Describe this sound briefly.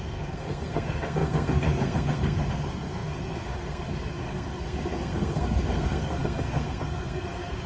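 A coal train's hopper wagons rolling steadily past on the rails: a continuous rumble and clatter of steel wheels.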